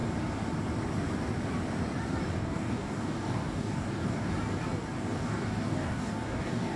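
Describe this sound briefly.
Steady cabin roar inside a Boeing 767-200ER on descent for landing: engine and airflow noise heard from a seat over the wing.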